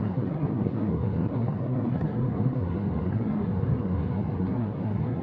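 Steady roar of an Airbus airliner's jet engines and rushing airflow heard inside the passenger cabin on final approach, with a low steady hum under it, the landing gear down.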